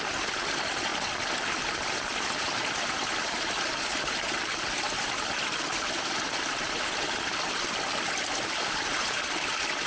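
Muddy storm runoff from a road culvert pouring steadily through the notch of a small stone dam and splashing into the rocky channel below.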